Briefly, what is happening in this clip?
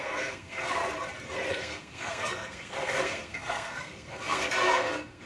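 Spatula stirring milk slowly in a metal bowl.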